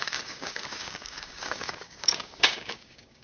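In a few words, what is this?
bubble wrap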